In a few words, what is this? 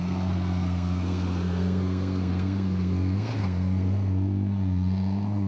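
SUV engine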